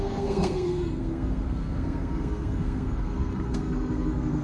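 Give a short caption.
Lamborghini Aventador SV's V12 engine running alongside, its pitch rising and falling with the throttle, heard from inside an accompanying car over road noise.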